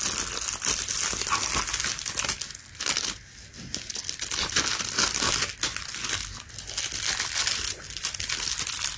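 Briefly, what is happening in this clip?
Clear plastic shrink-wrap being peeled and torn off a Blu-ray case by hand, crinkling continuously with irregular sharp, high crackles.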